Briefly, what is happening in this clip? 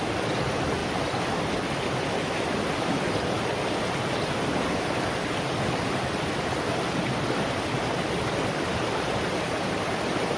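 Shallow rocky stream rushing over and around stones in small rapids, a steady, even rush of water.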